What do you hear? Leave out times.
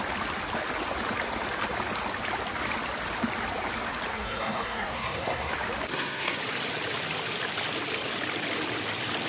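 Steady rush of flowing stream water.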